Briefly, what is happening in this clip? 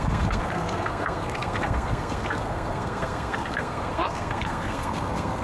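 Small lake ripples lapping on a pebble shore: a steady watery wash with scattered light clicks of water and stones.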